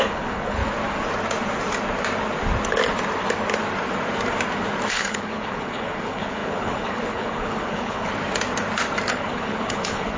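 Plastic clicks and knocks from a toy spring-powered pistol being handled and worked, irregular and scattered, with the loudest about four and a half seconds in and a quick cluster near the end, over a steady hiss.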